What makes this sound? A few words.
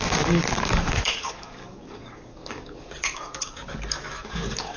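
chewing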